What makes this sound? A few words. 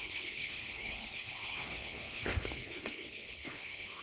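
cicada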